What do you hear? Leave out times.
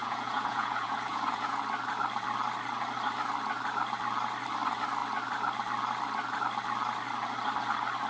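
Steady trickling and bubbling of water from a running aquarium filter, with a steady low hum underneath.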